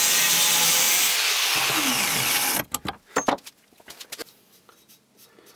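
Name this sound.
angle grinder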